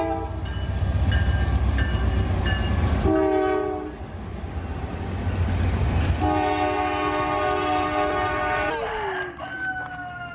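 Diesel freight train passing close by: the locomotive's multi-note air horn sounds in several short and long blasts, the last one long, over the heavy low rumble of the rail cars. Near the end the train sound gives way to a rooster crowing.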